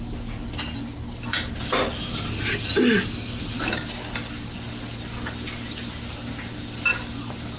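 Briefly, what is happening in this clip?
Spoons clinking and scraping against a ceramic bowl and plate while eating.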